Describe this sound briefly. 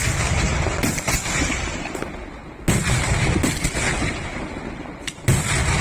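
Aerial fireworks display.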